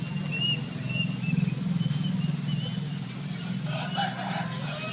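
Baby macaque giving short, high, arched squeaks, one every half second or so, over a steady low hum.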